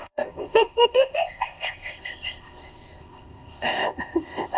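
A person laughing in a quick run of short bursts, quieter for about a second, then laughing again near the end.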